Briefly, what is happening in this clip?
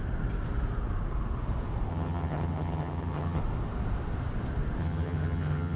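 A siren wailing.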